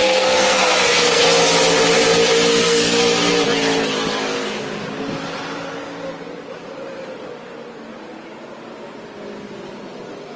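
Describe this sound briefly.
NASCAR Camping World Truck Series race trucks' V8 engines passing at full throttle, one after another, as they power out of a corner. Each engine note rises in pitch as the truck accelerates, swells as it goes by and fades away.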